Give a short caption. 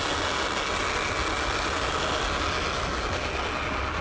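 Electric motor and gearbox of a WPL B16 1/16-scale RC truck whining steadily as it drives over dirt, with a low rumble underneath.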